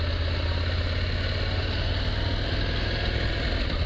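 Adventure motorcycle's engine running steadily at low speed with a deep, even hum as the bike rolls along.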